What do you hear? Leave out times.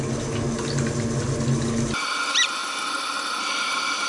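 Bath tap running into a filling bathtub, a steady rush of water.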